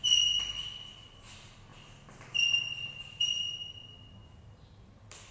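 Chalk squeaking on a blackboard while writing: three high, steady squeals, each starting sharply and fading over about a second, with a short tap of the chalk near the end.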